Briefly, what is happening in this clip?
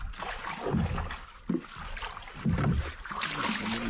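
Water lapping and slapping irregularly against the hull of a drifting outrigger fishing boat, with wind gusting on the microphone.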